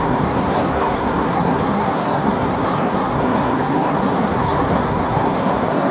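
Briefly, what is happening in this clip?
CH-77 Ranabot light helicopter idling on the ground before takeoff, a steady engine and rotor drone that neither rises nor falls.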